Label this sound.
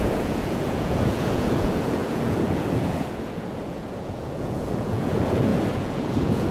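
wind and surf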